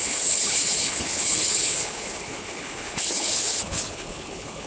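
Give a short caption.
Loud, steady hiss of compressed air from a pneumatic oil-filling and packing machine.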